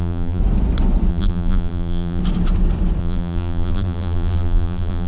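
Car driving on a gravel road, heard from inside the cabin: a steady low rumble of tyres and engine, with scattered light clicks and ticks.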